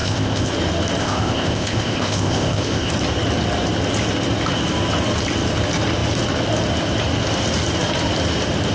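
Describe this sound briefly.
Breaded potato-and-chicken cutlets sizzling steadily as they shallow-fry in hot oil in a frying pan, with many small spitting crackles.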